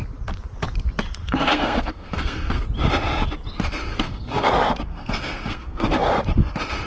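A runner's footsteps on pavement with hard, hissing breaths about every second and a half, over a low rumble of the camera jostling and wind on the microphone.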